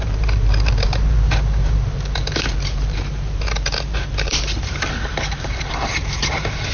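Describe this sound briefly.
Scissors cutting through paper card in a long run of irregular snips.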